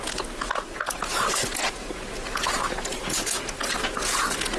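Close-miked mouth sounds of eating ice cream: irregular wet lip smacks and clicks as a wooden spoon goes in and out of the mouth, with the spoon scraping the paper cup.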